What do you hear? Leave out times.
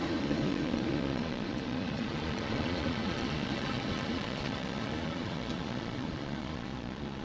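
A car driving: steady engine and road noise, with the engine note drifting gently up and down.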